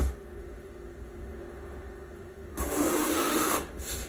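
Pencil and metal ruler on paper: a short knock just after the start as the ruler is set down, then about a second of faint scratchy rubbing near the end as a line is drawn along the ruler.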